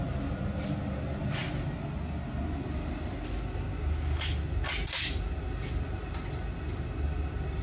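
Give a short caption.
Handling of a .308 hunting rifle in a shooting rest: scattered sharp clicks.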